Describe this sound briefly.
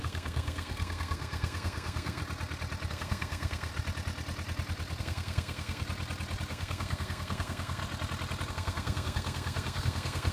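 Kawasaki Versys 650's parallel-twin engine idling steadily, freshly started, with an even, rapid pulse.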